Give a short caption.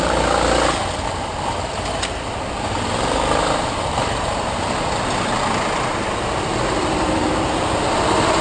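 Yamaha Lander 250's single-cylinder engine running under way through city traffic.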